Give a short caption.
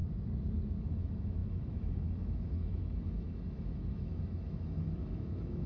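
A car being driven: a steady low rumble of engine and road noise, with a few faint clicks scattered through it.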